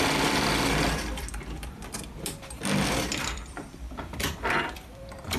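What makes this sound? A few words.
sewing machine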